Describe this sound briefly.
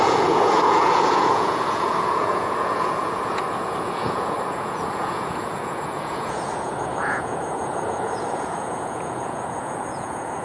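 Boeing 737-900ER on final approach flying past, its CFM56-7B turbofan engines building to a loud rush with a whine that falls in pitch as it passes.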